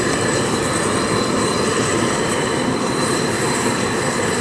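Gas stove burner running steadily under a steel pot of mutter paneer gravy as it is brought to the boil. A constant low noise with no breaks.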